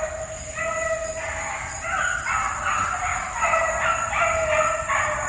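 Dogs baying in the distance while running a rabbit's trail: a steady run of drawn-out, pitched bays, each about half a second long, fading near the end.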